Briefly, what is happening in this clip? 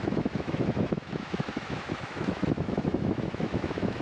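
Piper Cub's engine and propeller running steadily, with wind rushing past, heard from inside the cockpit.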